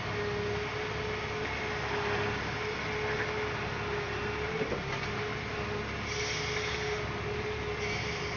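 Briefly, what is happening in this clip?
Caterpillar 336E hydraulic excavator digging.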